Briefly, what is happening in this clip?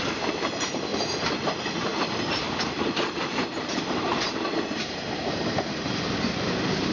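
KTM diesel-hauled passenger train passing over a level crossing.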